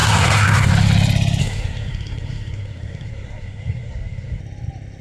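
A motor vehicle passing close by on the road: its engine and tyre noise swell to a peak about a second in and die away by two seconds.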